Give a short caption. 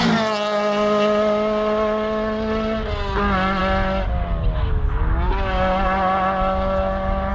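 The 1997 VW Golf 3 Kit Car's naturally aspirated 2.0-litre four-cylinder rally engine at full throttle.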